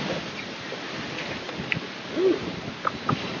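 Wind noise on the microphone over the open water at the boat, with a short low hoot-like sound about two and a half seconds in and a few sharp clicks near the end.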